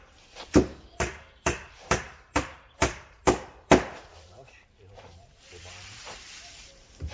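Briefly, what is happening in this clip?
Axe chopping wood.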